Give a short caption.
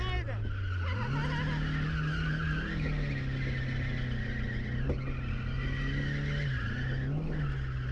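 A stock Chevrolet Omega's engine revving up and down while its rear tyres squeal in a drift.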